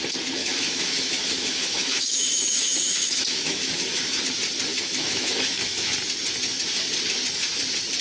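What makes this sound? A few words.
train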